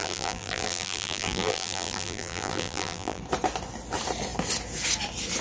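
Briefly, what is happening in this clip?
A CPU cooler's cardboard box and its packing being opened and handled by hand: irregular rustling, scraping and tearing of cardboard and plastic, with scattered clicks and a few sharp knocks.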